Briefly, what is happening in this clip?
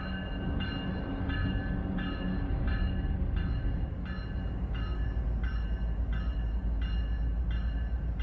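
Diesel locomotives of a freight train passing at close range, including a Kansas City Southern GE ES44AC: a steady low rumble of engines and wheels on rail, with a high ringing tone and regular clicks as the wheels cross rail joints.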